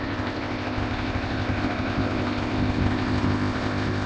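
1988 Ford F-800's 7.8-litre diesel engine idling steadily.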